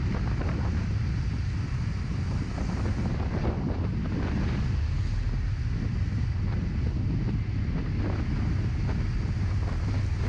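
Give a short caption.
Wind buffeting the camera microphone in a steady heavy rumble, with gusty surges, over the wash of waves around the boat at sea.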